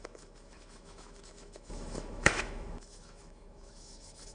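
Black disposable gloves being pulled onto the hands: quiet rubbery rustling with one sharp snap about halfway through.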